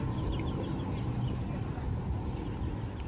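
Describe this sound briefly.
Open-air ambience: a steady low rumble.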